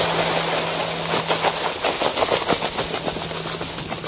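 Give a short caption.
Hands working dry leaf litter and a charcoal stick over paper: irregular crackling, scratching and rustling.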